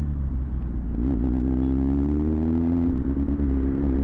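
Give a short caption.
Kawasaki Z800's inline-four engine running under way: its pitch falls as it rolls off.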